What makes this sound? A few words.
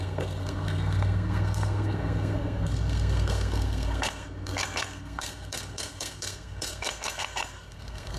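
airsoft gun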